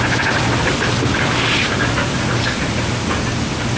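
Dog panting faintly and quickly, over a low steady hum.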